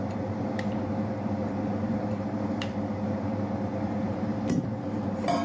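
Steady hum of a room air conditioner, with a few light clicks and clinks of small objects being handled, three spaced apart and then a quick cluster near the end.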